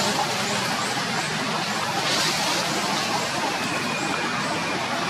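Steady outdoor background hiss with faint high chirps repeating about twice a second, and a brief soft rustle about two seconds in.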